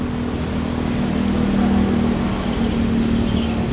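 A motor running steadily: a low hum with a steady drone that swells slightly toward the middle and eases again.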